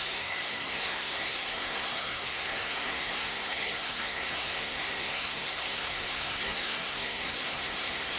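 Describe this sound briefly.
Band sawmill running, its band blade sawing through an old kayu jawa log: a steady, loud hiss and whine.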